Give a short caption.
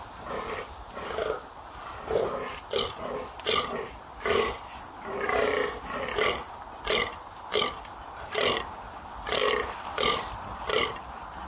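Fallow deer bucks grunting in the rut.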